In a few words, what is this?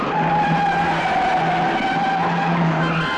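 car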